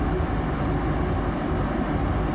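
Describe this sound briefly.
Steady roar of airflow and jet engines heard inside the cabin of a Boeing 767-300ER in flight.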